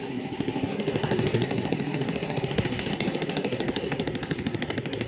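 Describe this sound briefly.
Small boat's engine running steadily under way, a fast even firing pulse.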